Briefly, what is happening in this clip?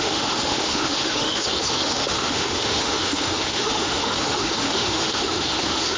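Small rock waterfall spilling into a koi pond: a steady splashing trickle of running water.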